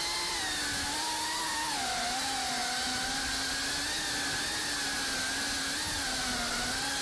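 GEPRC Cinelog 35 FPV drone's motors and propellers buzzing in flight, the pitch wavering up and down and dipping about two seconds in.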